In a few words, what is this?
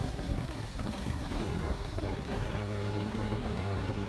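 drone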